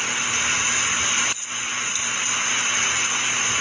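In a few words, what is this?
noise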